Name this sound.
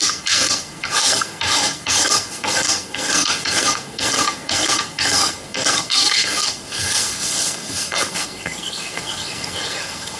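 steel wool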